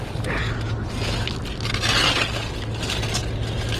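Rusted metal folding-cot frame dragged up and over a concrete canal bank, scraping and clanking against the concrete and gravel, with a longer, louder scrape about two seconds in.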